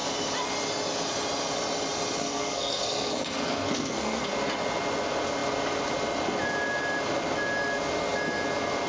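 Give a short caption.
Loud, dense metalworking-shop noise around a press forming dished steel tank heads.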